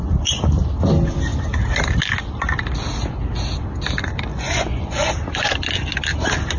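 Irregular scraping, crunching and clicking close to the microphone: shoes scuffing on gritty concrete and the phone being handled near the ground.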